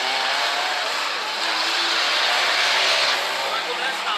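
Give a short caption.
Rallycross cars' engines revving hard and dropping back with gear changes as they drive the loose-surface track, the pitch climbing and falling several times.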